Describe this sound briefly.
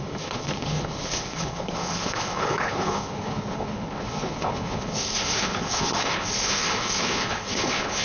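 Rustling of bedclothes with scattered light knocks and clicks as someone moves about on a bed.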